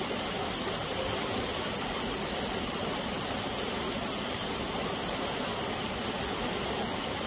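Waterfall close by: a loud, steady rush of water pouring down a rock face.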